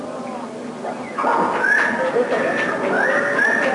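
A man's voice yelling and wailing through a live PA in long, high, strained cries that bend and hold. The cries start about one and a half seconds in, after a quieter lull.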